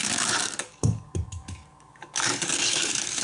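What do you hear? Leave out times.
Plastic hand-crank winch on a Matchbox toy playset being turned, reeling up its string with a clicking ratchet.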